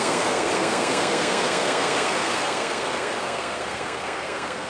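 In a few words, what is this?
ocean waves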